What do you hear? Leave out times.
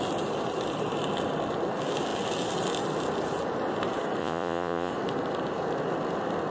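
Handheld gas blow torch running with a steady hiss, its flame played onto burnt paint in a steel bowl.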